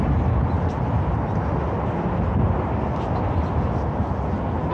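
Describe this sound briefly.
Steady low rumble of city traffic mixed with wind on the microphone.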